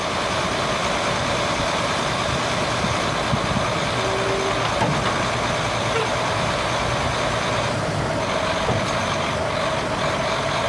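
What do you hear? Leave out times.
Cummins ISC 8.3-litre inline-six turbo diesel in a Ford L8000 dump truck running with the PTO engaged, with a steady whine as the hydraulic hoist raises and lowers the steel dump bed.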